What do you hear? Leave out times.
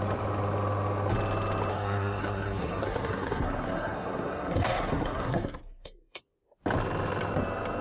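DeLonghi ESAM 4500 bean-to-cup espresso machine working through its wait cycle after a cappuccino.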